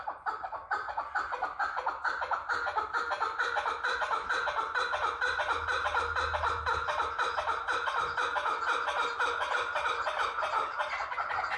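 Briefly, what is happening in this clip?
Chukar partridge calling.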